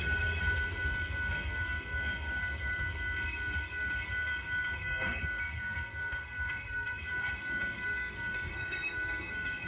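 Railroad crossing bell ringing steadily at about two strokes a second over the low, fading rumble of a Union Pacific freight train moving away, with a single knock about four and a half seconds in.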